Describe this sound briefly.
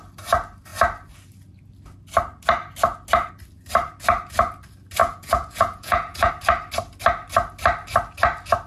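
A chef's knife julienning peeled Asian pear, each stroke knocking on an end-grain wooden cutting board.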